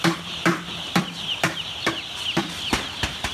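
A large flock of day-old broiler chicks peeping continuously. Over it come sharp knocks, about two a second, loudest in the first half and fading toward the end.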